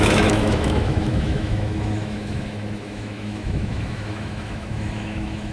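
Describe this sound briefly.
Wind buffeting the microphone during a chairlift ride, a gusty low rumble throughout.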